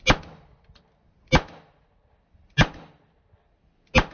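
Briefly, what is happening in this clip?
Semi-automatic pistol fired in slow, deliberate single shots.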